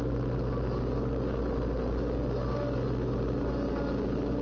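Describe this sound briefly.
Riding lawnmower's engine running loud and steady as the mower cuts grass.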